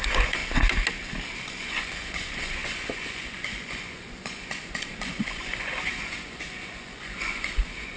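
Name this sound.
paintball marker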